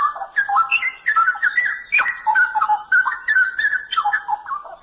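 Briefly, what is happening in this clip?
Straw-headed bulbul (cucak rawa) singing.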